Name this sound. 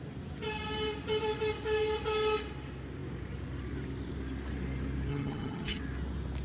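vehicle horn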